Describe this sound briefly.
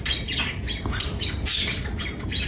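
Pet budgerigars chirping: a string of short, high, scattered chirps, fairly soft.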